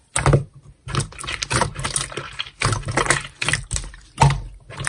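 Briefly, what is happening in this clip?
Hands squishing, poking and stretching a glossy green slime, making a constant run of sticky clicks, crackles and small pops. Every so often a low rumble comes with the clicks, where the slime is pressed down hard.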